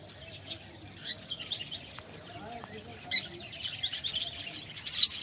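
A flock of small parrots chirping and chattering in many quick, overlapping calls, with louder bursts about three seconds in and near the end.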